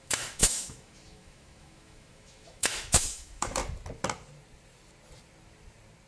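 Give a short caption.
Jitool F30 pneumatic brad nailer firing brads into the corner joint of a pinewood frame: each shot a sharp snap with a short hiss-like tail.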